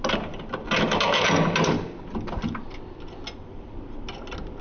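Metal hardware clicking and rattling as a small bracket and its bolts are worked onto the engine with an Allen key: a dense rattle for the first couple of seconds, then scattered clicks.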